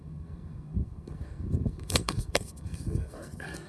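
Camera handling noise: a quick cluster of sharp clicks and knocks about two seconds in as the camera is picked up off the court, with faint breathing and voice sounds around it.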